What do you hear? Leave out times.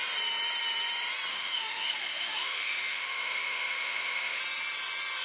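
ICS 890 hydraulic diamond chain saw cutting into a concrete wall with water feed, a steady high grinding whine under load.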